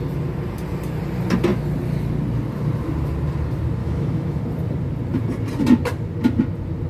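Street ambience: a steady low rumble of traffic, broken by a few short, sharp clatters, one about a second in and two close together about five and a half seconds in.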